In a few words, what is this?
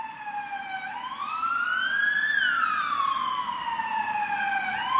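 ambulance siren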